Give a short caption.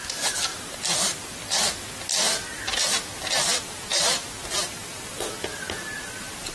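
Plastic mesh sieve being shaken to sift flour and cocoa powder.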